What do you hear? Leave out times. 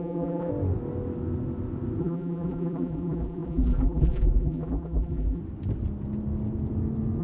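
Turbocharged 3.0-litre straight-six of a 2019 BMW X4 M40i heard from inside the cabin under hard track driving in manual mode.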